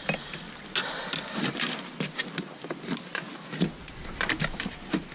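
Irregular clicks, knocks and rustles of fishing gear being handled in a plastic kayak, with one sharper knock about four seconds in.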